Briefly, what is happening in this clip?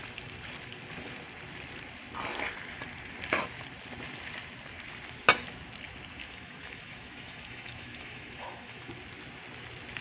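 Pork steak pieces and onion rings sizzling steadily in a frying pan.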